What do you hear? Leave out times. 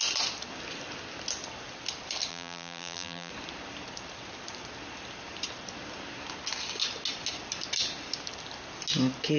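Stainless steel tongs clinking against a ceramic plate while spaghetti is twisted into a nest.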